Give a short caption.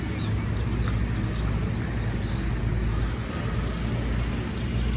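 Outdoor street ambience: a steady low rumble with faint short chirps and ticks above it.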